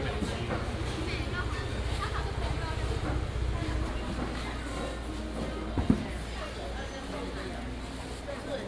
山仔頂市場, 平鎮區 - Walking through the traditional market
Traditional market, vendors peddling